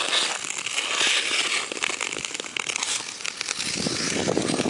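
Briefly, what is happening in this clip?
Hockey skate blades scraping and carving across hard outdoor ice in a continuous crackly rasp of strokes and glides.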